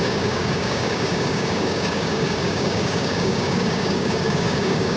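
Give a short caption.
Train rolling along the track, heard from on board: a steady noise of wheels running on rail.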